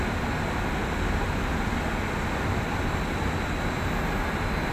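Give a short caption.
Steady, unbroken machinery drone from the crane working a clamshell grab over a bulk sugar hold, with no separate knocks or clanks standing out.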